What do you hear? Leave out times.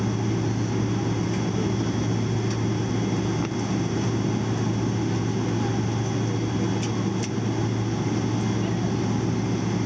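Steady cabin drone inside a Boeing 777-300ER taxiing slowly with its GE90 engines at idle, dominated by a strong low hum.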